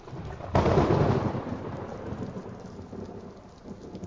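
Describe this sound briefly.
Thunderstorm.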